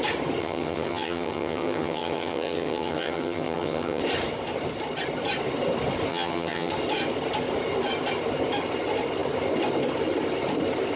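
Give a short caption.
Train running at speed on the rails, heard from inside the rear cab: a steady rolling rumble with frequent, irregular sharp clicks and knocks from the wheels on the track.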